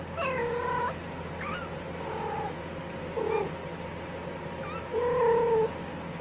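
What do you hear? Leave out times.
Maine Coon cats mewing: about a dozen short calls spread out, some with a wavering or gliding pitch.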